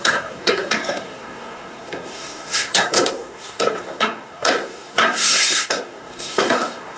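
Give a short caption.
Steel combination wrench clinking and scraping on a 14 mm fitting at the generator's fuel valve under the tank as it is turned loose.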